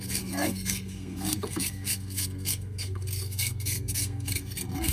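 A scaling knife scraping the scales off a fresh bluefish in quick repeated strokes, over a steady low hum.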